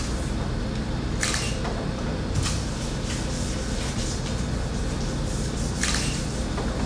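Lump of soft coal scraped and rubbed against a wall in short, scratchy strokes, the strongest about one and a half, two and a half and six seconds in, over a steady low hum.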